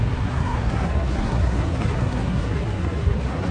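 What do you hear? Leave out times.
Snow avalanche pouring down a mountainside: a steady, deep rumbling rush of noise.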